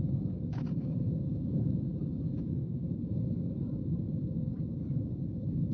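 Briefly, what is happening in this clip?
Steady low roar of a jet airliner's engines and rushing air, heard inside the cabin while the plane climbs after takeoff. A faint steady hum sits above the roar, with a few faint clicks.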